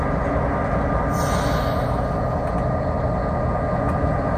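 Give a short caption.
EMD GP38-2 diesel-electric locomotive's 16-cylinder 645 engine idling steadily while the locomotive is turned on a turntable.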